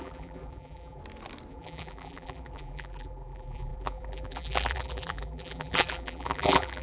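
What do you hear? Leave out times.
Trading-card hobby box opened and its foil-wrapped card packs handled, stacked and torn open.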